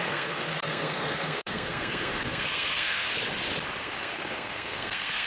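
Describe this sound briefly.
HMC500 electric core drill with a 500 mm diamond core bit running steadily while cutting through concrete, held within its normal rated load.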